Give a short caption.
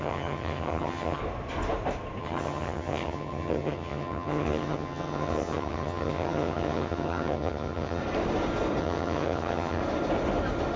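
Former Tokyo Metro Ginza Line electric railcar running on jointed single track, heard from inside the driver's cab: a steady running rumble with wheels clicking over rail joints.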